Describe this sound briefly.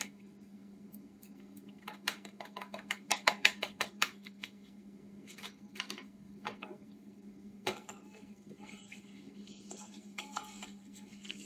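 A small paper packet of starter culture being handled and torn open.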